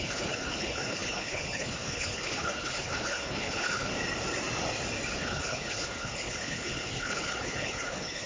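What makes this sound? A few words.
freight train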